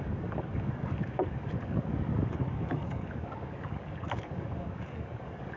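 Wind buffeting the microphone in a small boat at sea, a steady low rumble. Three sharp knocks break through it: a loud one about a second in, and lighter ones later and near the end.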